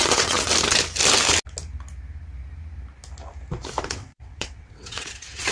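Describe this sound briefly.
Crinkling of cosmetics packaging being handled.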